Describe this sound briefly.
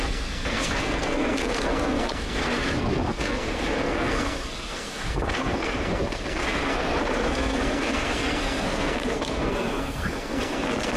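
Wind buffeting an action-camera microphone over the rumble of an electric mountain bike's tyres on a dirt trail at speed. There are a few hard knocks from the bike over the ground.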